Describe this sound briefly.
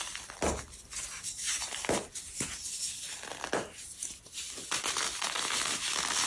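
Hardened powder being crunched and crumbled: a continuous crisp crackling with sharp snaps now and then.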